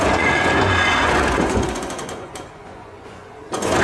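Wood lathe starting up with a square timber blank mounted, its drive running with a high whine that dies away after about two seconds. It starts up again shortly before the end.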